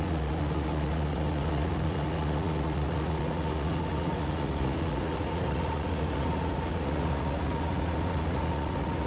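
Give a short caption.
Steady drone of a light aircraft's piston engine and propeller heard aboard in flight.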